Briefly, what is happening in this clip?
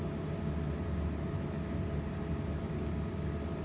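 Turboprop engine of a BAe Jetstream 32 (Garrett TPE331) heard from inside the cabin, spooling up.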